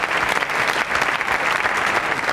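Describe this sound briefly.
Live audience applauding: dense, steady clapping.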